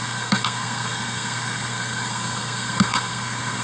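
Computer mouse clicks, in two pairs about two and a half seconds apart: the press and release of the button as a pointer works an app on screen, with near silence between them.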